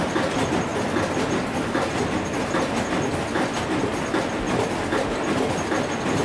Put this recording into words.
Duplicator, Sony Hi-MD MZ-RH1+Sony ECM-MS907